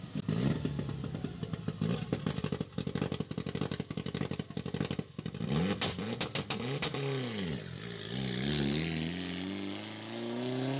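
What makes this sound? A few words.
rally car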